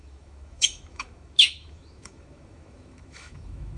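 Baby macaque giving two short, high-pitched squeaks while sucking milk from a bottle, the second dipping slightly in pitch, with a few faint clicks between.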